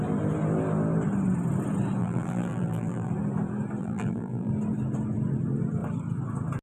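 A motor vehicle engine running close by, its pitch drifting slightly up and down. The sound drops out completely for a moment about six and a half seconds in.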